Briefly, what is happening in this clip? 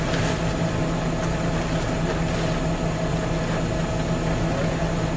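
Fendt tractor's diesel engine running steadily, a constant hum.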